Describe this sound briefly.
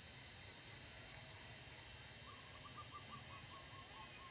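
Steady, shrill insect chorus that drops out for an instant a few times.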